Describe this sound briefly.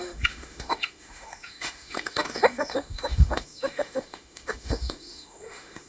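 Farmyard chickens clucking and calling.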